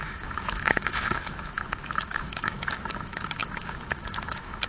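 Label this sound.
snow crunching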